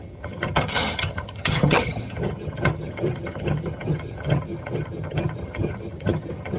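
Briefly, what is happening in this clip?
6 hp Associated hit-and-miss engine running light.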